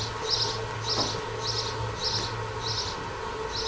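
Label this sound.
bird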